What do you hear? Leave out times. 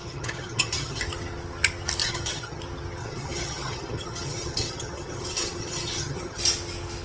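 Close-up eating sounds: chicken satay in peanut sauce bitten off bamboo skewers and chewed, with wet mouth sounds and scattered small clicks, over a steady low hum.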